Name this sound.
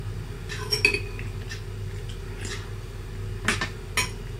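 spoon and bowl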